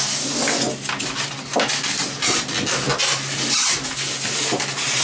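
Polystyrene foam packaging squeaking and rubbing, with short scrapes, as a food processor's main body is worked loose and pulled out of its moulded foam insert.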